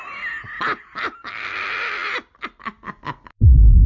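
A man's high-pitched, wheezing, screechy laugh that breaks into short separate bursts of laughter. A sudden loud low rumble cuts in near the end.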